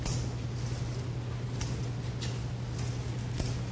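Scissors snipping ivy stems: a few sharp snips spread out, the loudest about three and a half seconds in, over a steady low hum.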